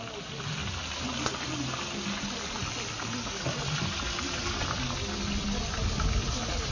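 Whole fish frying in oil in a steel wok over a wood fire: a steady sizzle with scattered sharp pops, the loudest about one and a half seconds in.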